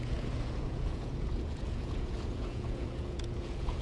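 Wind buffeting the microphone with a steady low rumble, over small waves washing against a rocky shore. A faint steady hum joins about one and a half seconds in, and there is a light click near the end.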